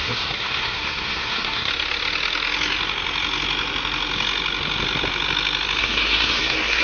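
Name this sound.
tractor engine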